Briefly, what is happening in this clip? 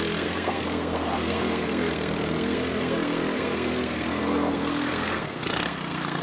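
Predator 212cc single-cylinder go kart engine running under way, its revs rising and falling as the kart is driven.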